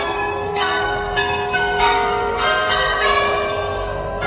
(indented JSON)
{
  "title": "Verviers Carillon - Carillon, Notre Dame des Recollets",
  "date": "2008-11-13 00:57:00",
  "description": "Carillon of Notre Dame des Recollets in Verviers. \"Dieu protège la libre Belgique, et son roi.\" Front channels from double MS recording with Behringer B2 Pro (fig-8) and two SD condenser cardiods, EMU 1616m.",
  "latitude": "50.59",
  "longitude": "5.86",
  "altitude": "169",
  "timezone": "Europe/Berlin"
}